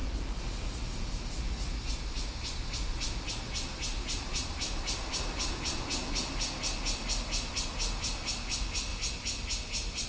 In the square in front of the temple, Cicadas cry, Aircraft flying through
Sony PCM D50+ Soundman OKM II